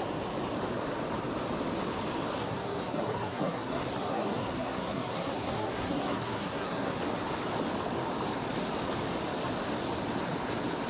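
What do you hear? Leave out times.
Steady rushing of a small mountain creek, water running over rocks in a continuous even wash.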